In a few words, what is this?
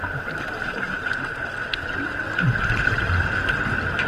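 scuba bubbles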